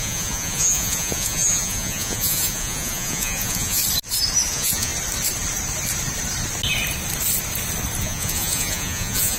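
Forest ambience: a steady high-pitched insect drone over a low rumble, with a few faint bird chirps in the second half and a short break near the middle.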